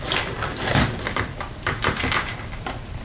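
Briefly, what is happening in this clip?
A cat pawing at a circular plastic track-ball toy, the ball clattering and rattling around inside the plastic track.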